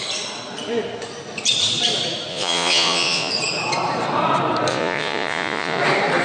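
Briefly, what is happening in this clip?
Badminton rally: rackets hit the shuttlecock several times in quick succession, and shoes squeak on the court.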